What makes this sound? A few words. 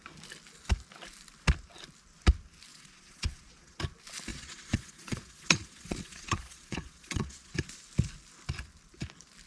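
pickaxe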